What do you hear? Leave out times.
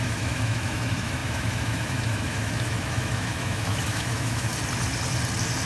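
Egg and shrimp mixture frying in hot oil in a pan, a steady sizzle over a low hum.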